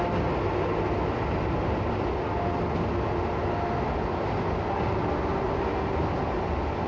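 Keisei train running on the Chihara Line, heard from inside the passenger car: a steady rumble of wheels on rail with a few faint short whines.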